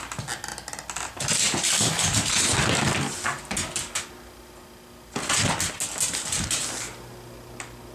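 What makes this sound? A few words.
dog claws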